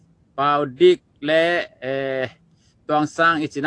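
A man speaking in drawn-out phrases with a wavering pitch, with short pauses between phrases.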